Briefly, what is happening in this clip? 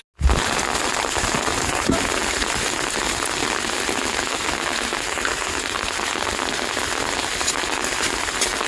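Steady rain falling, an even hiss with many fine drop ticks.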